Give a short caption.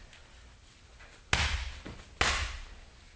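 A heavy punching bag being punched and kicked hard.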